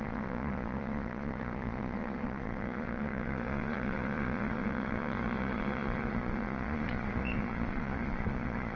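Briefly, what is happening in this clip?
Diesel engine of a truck-mounted mobile crane running steadily, a constant hum with a steady low tone.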